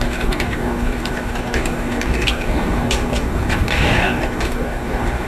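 Computer keyboard typing: scattered, faint keystroke clicks, some singly and some in short runs, over a faint steady electrical hum.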